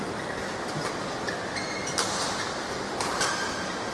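Badminton rally: sharp racket strikes on the shuttlecock about two seconds in and again about a second later, with short high shoe squeaks on the court floor over a steady hall background noise.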